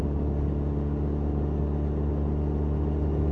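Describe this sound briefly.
Benelli 502C's 500 cc parallel-twin engine through its stock exhaust, cruising at a steady throttle, heard onboard from the bike itself.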